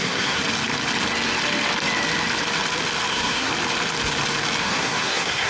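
Steady outdoor background noise, a low hum of distant traffic, with a few faint short chirps.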